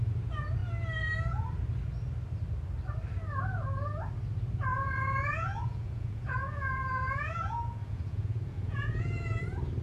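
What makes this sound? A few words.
cat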